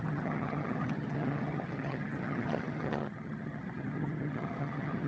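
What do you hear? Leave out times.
Wind buffeting a camcorder's built-in microphone in a steady rumbling rush, with a few brief knocks from the camera being handled.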